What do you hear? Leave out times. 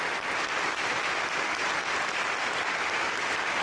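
A congregation applauding: many people clapping steadily together.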